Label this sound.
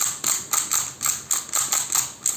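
puzzle cube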